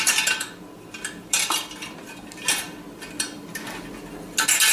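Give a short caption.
Metal clattering and rattling in about ten short bursts, some single knocks and some longer rattles, as a small wire-framed metal ornament is picked up and handled.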